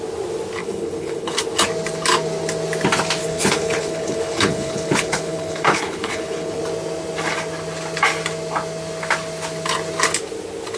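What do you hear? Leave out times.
A varied tit tapping and pecking at a plastic seed feeder: sharp, irregular clicks, several in quick runs.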